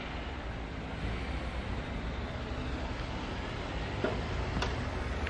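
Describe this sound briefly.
Road traffic: steady noise of cars on the road.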